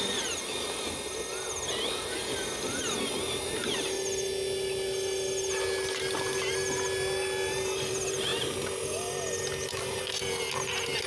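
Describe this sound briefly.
Small electric gear motors of radio-controlled construction models whining as they work: first a tracked RC bulldozer pushing dirt.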